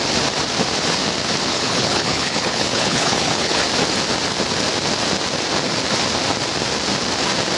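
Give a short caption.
Heavy rain falling on paved roads and roofs: a steady, dense hiss that stays even throughout.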